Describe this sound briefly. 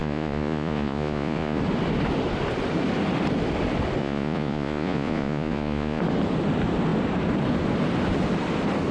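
A steady wash of ocean surf breaking on a cobble beach, mixed with wind buffeting the built-in microphone of a head-mounted GoPro, with no let-up.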